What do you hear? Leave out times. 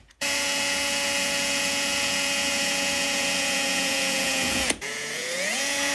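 Cordless drill boring holes in a thin metal plate.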